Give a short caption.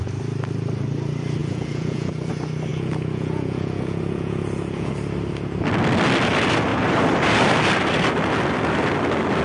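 Motorcycle engine running steadily under way, a low drone.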